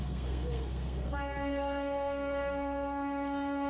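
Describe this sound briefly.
Narrow-gauge passenger train running, with a steady low rumble of the coach on the track.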